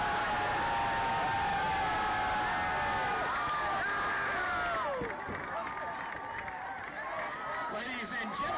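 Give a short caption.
Bleacher crowd at a high school football game cheering loudly for a touchdown, many voices shouting and screaming at once.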